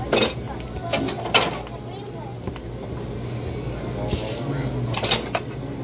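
Restaurant dining-room ambience: background chatter, a few sharp clinks of cutlery and dishes, and a steady low hum.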